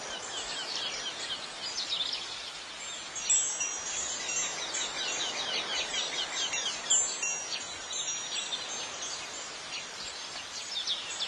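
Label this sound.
wind chime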